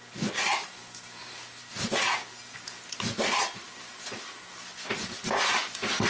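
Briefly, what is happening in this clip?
Knife slicing through raw pork on a bamboo cutting board: about ten short slicing strokes in uneven clusters, each ending on the wood.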